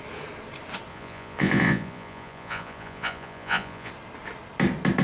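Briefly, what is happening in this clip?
Sharp clacks and taps of small hard parts being handled as a servo and its tray are worked into a model glider's carbon tail boom.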